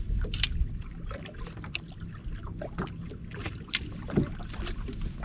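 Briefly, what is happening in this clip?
Water slapping and knocking irregularly against the hull of a bass boat in a light chop, over a steady low rumble of wind on the microphone.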